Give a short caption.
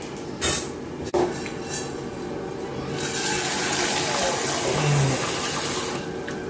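A few knocks as dry spaghetti goes into a metal saucepan.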